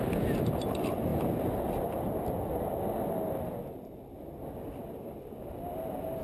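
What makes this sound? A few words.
wind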